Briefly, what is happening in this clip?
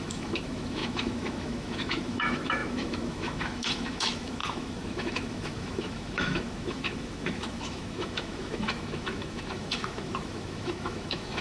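A person chewing mouthfuls of soft food with lips closed, with scattered small clicks and smacks.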